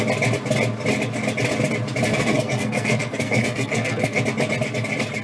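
A 1971 Oldsmobile Cutlass 442's V8 engine running at a steady idle.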